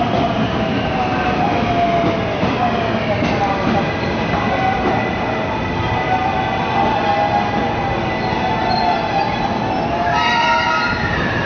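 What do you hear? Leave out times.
A JR West 223-series electric train pulling into the station and slowing to a stop. Its motor whine glides down in pitch over running noise from the wheels and rails.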